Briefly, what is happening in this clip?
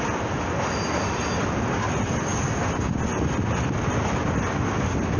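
Freight train of open and flat wagons rolling past: a steady rumble of wheels on rail, with thin high wheel squeals now and then.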